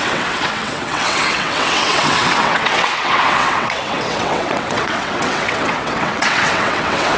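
Ice-hockey skate blades scraping across the ice, with scattered sharp clicks of sticks and puck, over a steady hiss of rink noise.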